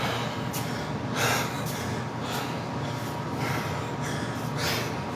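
A man breathing heavily, a string of hard breaths about one a second, winded partway through a set of squats. A steady low hum runs underneath.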